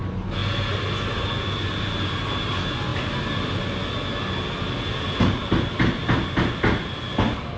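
A café coffee machine running with a steady hiss and a high whine, starting abruptly and cutting off near the end, over a low hum. Several sharp knocks come in the last few seconds.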